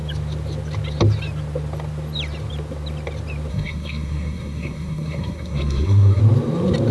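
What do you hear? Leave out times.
Car engine running, heard from inside the cabin as a steady low hum.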